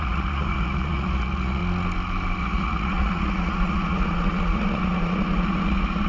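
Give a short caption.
Briggs & Stratton 206 single-cylinder four-stroke kart engine at racing speed, heard from on board the kart, with its note slowly climbing.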